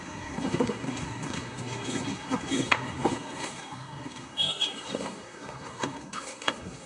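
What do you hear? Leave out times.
Busy street ambience: scattered clinks and knocks over a low steady hum.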